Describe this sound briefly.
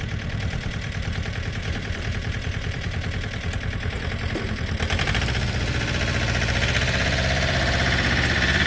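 Engine idling with a rapid, even knocking beat.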